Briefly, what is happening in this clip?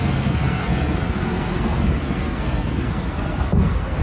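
A steady low rumble.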